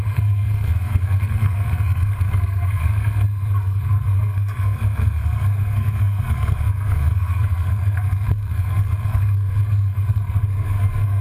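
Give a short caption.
1994 Ford Bronco's engine and exhaust running steadily at low speed, heard from beneath the chassis as a loud, even deep drone, with a few faint knocks now and then.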